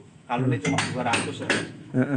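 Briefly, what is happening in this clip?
Men talking, with sharp metallic knocks and clinks among the speech.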